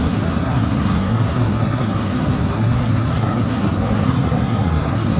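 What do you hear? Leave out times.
Bus running steadily on the road: a constant engine drone with road and tyre rumble and a few steady tones, with no breaks or changes.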